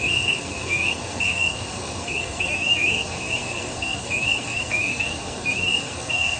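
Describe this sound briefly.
A faint chorus of frogs.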